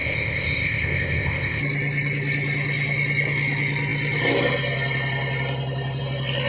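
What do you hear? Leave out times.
The towing fishing boat's inboard engine running steadily at a constant pitch while it pulls a disabled trawler on a tow rope.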